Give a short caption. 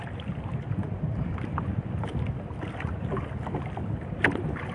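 Wind rumbling on the microphone on a small fishing boat at sea, with scattered light clicks and knocks from the catch and handline being handled in the boat.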